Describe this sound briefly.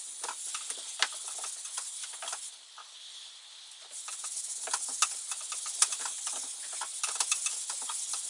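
Cloth pad rubbing paste wax over the finished teak surfaces of a sideboard: a continuous scrubbing hiss broken by many small clicks and taps.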